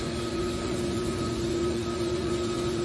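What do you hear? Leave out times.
Hydraulic scrap metal baler running: a steady hum from its pump unit while the hydraulic cylinders fold the heavy steel lid down over the press box.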